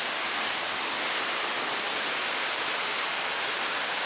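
Sea surf breaking on a rocky shore: a steady, even rush of white water.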